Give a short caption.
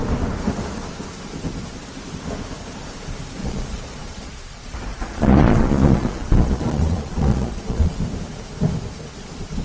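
Thunderstorm: steady rain under continuous rolling thunder.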